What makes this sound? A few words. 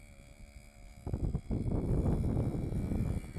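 moped engine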